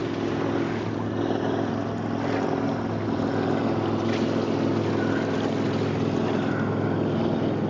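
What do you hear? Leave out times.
Boat motor running steadily with an even hum.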